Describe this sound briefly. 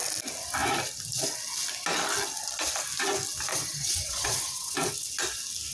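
Raisins frying in hot ghee in a small steel pan, sizzling, with a steel spoon clinking and scraping against the pan as they are stirred and scooped.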